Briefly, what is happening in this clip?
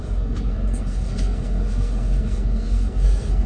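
Steady low rumble of the semi truck's diesel engine running, heard from inside the sleeper cab, with a couple of faint rustles of clothing as socks are pulled on.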